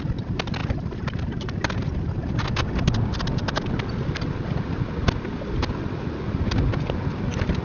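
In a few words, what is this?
angle grinder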